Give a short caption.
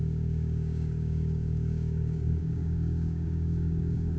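Outboard motor of a small inflatable RIB running steadily under way, its note shifting slightly a couple of times.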